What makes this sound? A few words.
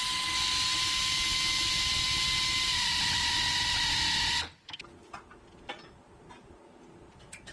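impact wrench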